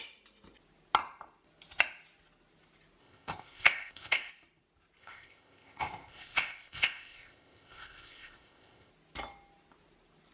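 Dishes and utensils clattering on a kitchen surface: about a dozen sharp, irregular clacks and knocks, some with a short ring.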